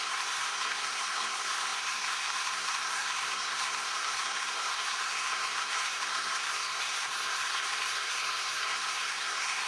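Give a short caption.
Corded jigsaw with a metal-cutting blade sawing through thin sheet steel: a steady, harsh mechanical rattle and buzz that starts suddenly and holds an even level without a break.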